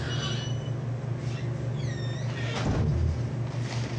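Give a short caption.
Steady low machine hum with an even rushing noise, like running room machinery.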